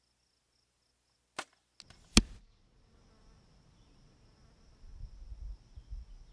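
A compound bow shot: a sharp click of the string release about one and a half seconds in, then, just under a second later, a much louder smack as the arrow with a four-blade broadhead strikes a beef shoulder blade. Insects chirp before the shot and buzz steadily after it, with a low rumbling noise toward the end.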